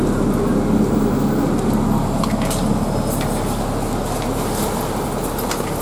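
Steady low engine and road rumble of a double-decker bus in motion, heard from inside on the upper deck, with a few light rattles.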